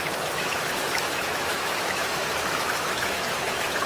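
Steady trickling, running water, an even rush without breaks.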